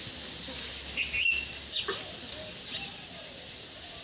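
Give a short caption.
Rural outdoor ambience with birds chirping now and then over a steady high hiss.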